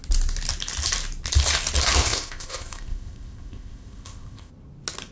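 Trading card pack wrapper being torn open and crinkled for about two and a half seconds, followed by a couple of light clicks as the cards are handled.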